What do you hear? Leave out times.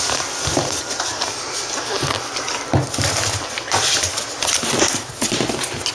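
Standard poodles moving about on a tile floor, their claws clicking and pattering irregularly, mixed with scattered knocks and rustling.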